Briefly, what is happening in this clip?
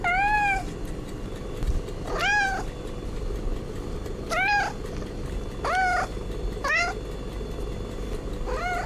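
Young kitten meowing again and again.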